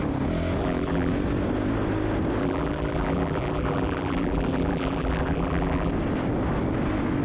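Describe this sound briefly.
Single-cylinder dual-sport motorcycle engine running under way, its note shifting with the throttle, over a steady rush of noise.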